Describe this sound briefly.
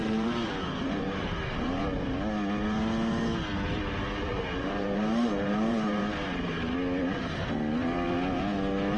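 2023 KTM 300 XC two-stroke dirt bike engine under way on a trail ride.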